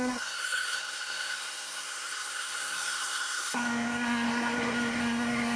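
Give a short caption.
Optimum 9200 high-speed blender running on high, blending chia seeds with almond milk.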